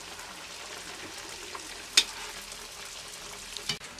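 Donuts sizzling steadily as they deep-fry in hot oil in an iron wok. There is one sharp pop a little past halfway, and a smaller one near the end.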